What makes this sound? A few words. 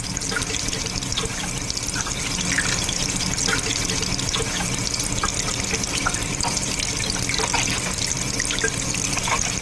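water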